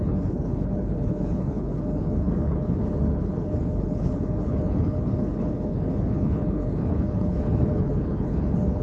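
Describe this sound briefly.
Steady drone of a semi truck's engine and tyres heard from inside the cab at highway speed, a dense low rumble with a thin, constant whine running over it.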